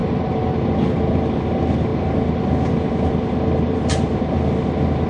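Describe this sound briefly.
Cummins ISL9 8.9-litre inline-six diesel engine of a NABI 40-SFW transit bus running steadily as the bus is under way, with small rises and falls in level.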